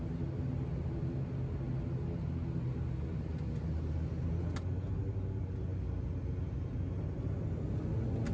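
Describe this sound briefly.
The ATR 72-500's twin Pratt & Whitney Canada PW127 turboprops and six-blade propellers at takeoff power, heard from inside the cabin during the takeoff roll.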